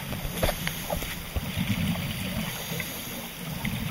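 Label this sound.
underwater water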